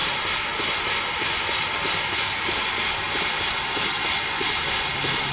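Stuart Turner 7A model steam engine running steadily on low-pressure compressed air: an even, rapid beat of exhaust puffs over a constant hiss. A low steady hum joins about five seconds in.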